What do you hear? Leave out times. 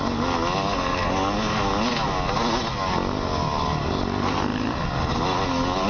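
Yamaha YZ250 two-stroke dirt bike engine being ridden hard, its revs rising and falling constantly with the throttle and gear changes.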